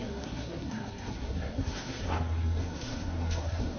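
Background chatter of people talking over a busy noise bed, with a steady low hum coming in a little past halfway.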